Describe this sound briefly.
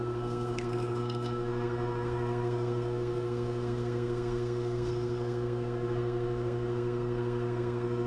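Electric pottery wheel running with a steady, unchanging motor hum while a soft-clay mug is thrown.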